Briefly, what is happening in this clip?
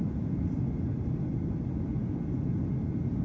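Steady low roar inside an airliner's cabin on approach to land: engine and airflow noise heard from a window seat, even throughout with a faint steady high tone above it.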